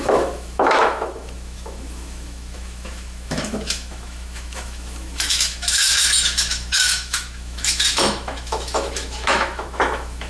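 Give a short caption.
Metal bar clamps clattering and clicking against each other and the plywood as they are set and tightened, in irregular bunches of knocks with quiet gaps between. A steady low hum runs underneath.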